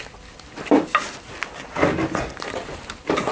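A dry-fitted wooden chair back post being twisted and pulled out of its tight-fitting hole in the seat: one sharp wooden knock about half a second in, then softer wood-on-wood rubbing sounds.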